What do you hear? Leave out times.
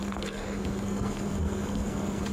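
Two people chewing and biting grilled chicken kabab close to the microphone, with scattered wet mouth clicks and smacks, over a steady low hum.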